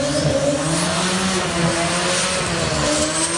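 Sport-compact drag car doing a burnout: the engine is held at high revs, wavering up and down, over the noise of the spinning, smoking rear tyres.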